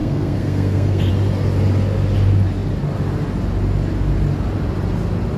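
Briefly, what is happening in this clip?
Low, continuous motor-vehicle engine rumble with a shifting pitch, like traffic running close by.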